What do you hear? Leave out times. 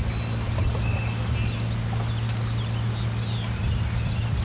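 Dawn shoreline ambience: birds give scattered short chirps and whistles over a steady low hum.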